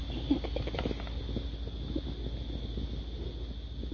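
Kittens eating wet cat food from a plastic bowl: faint, irregular chewing and lapping clicks over a steady low hum.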